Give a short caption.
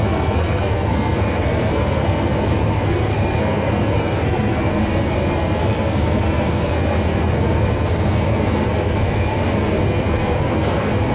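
Inside a 2011 NABI 40-SFW transit bus: its Cummins ISL9 diesel engine runs with a steady low drone over an even cabin rumble, holding level with no change in engine speed.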